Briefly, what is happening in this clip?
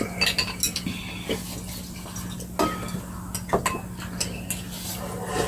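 A spoon and chopsticks clinking and tapping against ceramic bowls at a meal.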